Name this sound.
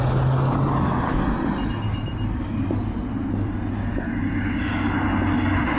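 car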